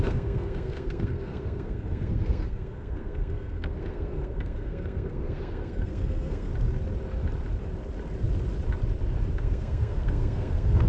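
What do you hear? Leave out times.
Wind rumbling over the microphone of a head-mounted action camera on a moving bicycle.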